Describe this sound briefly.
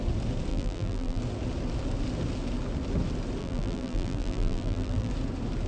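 A car driving on a wet road in rain, heard from inside the cabin: a steady, deep rumble of tyres and engine with a lighter hiss of rain over it.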